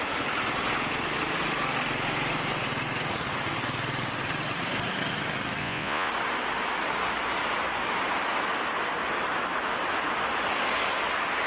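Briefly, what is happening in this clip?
Steady city street traffic noise.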